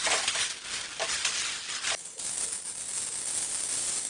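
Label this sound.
frying pan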